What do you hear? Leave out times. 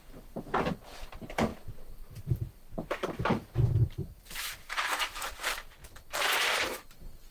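Things being handled while packing a suitcase: scattered light knocks, soft thumps and rustles from a cupboard, its shelves and the items taken from them.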